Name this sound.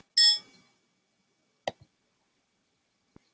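computer chime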